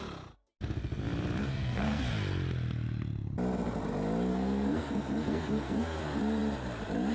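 KTM EXC 250 enduro motorcycle engine revving up and down repeatedly while being ridden, heard from the rider's helmet camera. The sound cuts out completely for a moment just before half a second in.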